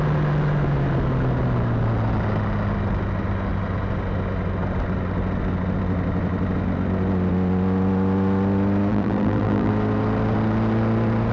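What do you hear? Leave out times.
Sport motorcycle engine running under way, with a steady rush of wind noise.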